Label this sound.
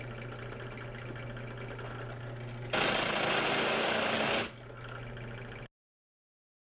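drill press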